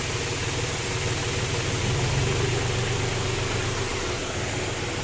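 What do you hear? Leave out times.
John Deere 5039D tractor's three-cylinder diesel engine running steadily as the tractor drives slowly, over the constant rush of water pouring down a weir alongside.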